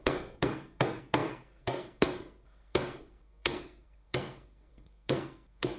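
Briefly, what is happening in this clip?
Hammer driving 2-inch lost-head nails into the jointed wooden walls of a beehive super.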